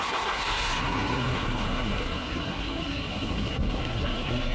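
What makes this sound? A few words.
car engine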